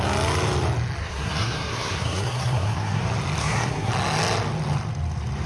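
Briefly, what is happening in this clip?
Several demolition derby cars running hard together, their engines revving up and down over and over, with sharp crashes now and then as cars hit each other.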